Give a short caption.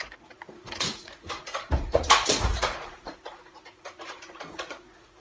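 Scattered knocks, clicks and shuffling of children moving about a living room during a Nerf game.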